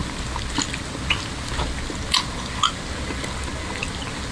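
Close-miked eating sounds of rice and chicken curry eaten by hand: scattered wet clicks and smacks of chewing and fingers working the food. The sharpest click comes about two seconds in, with another just after.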